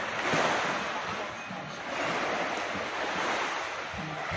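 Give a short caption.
Small waves washing in on a sandy, pebbly shore.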